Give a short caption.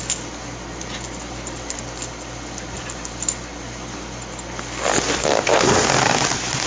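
Two Border Collies, a young pup and an adolescent, playing on carpet: quiet scuffling with scattered small clicks.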